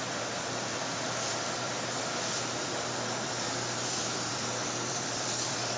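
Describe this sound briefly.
Gravity-feed air spray gun hissing as it sprays black primer.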